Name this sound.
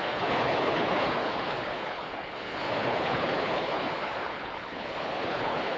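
waves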